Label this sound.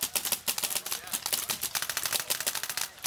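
paintball marker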